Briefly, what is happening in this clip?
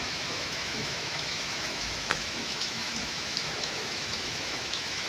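Steady rain falling on dense tree foliage: an even hiss with scattered sharper drops hitting now and then.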